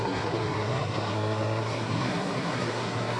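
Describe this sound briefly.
Pro Stock 4x4 pulling truck's engine running at full throttle through a pull.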